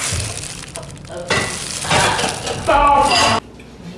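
Clear plastic food-prep gloves crinkle and a spring-roll wrapper rustles as hands roll banana turon. About three seconds in, a brief loud voice comes in and cuts off suddenly.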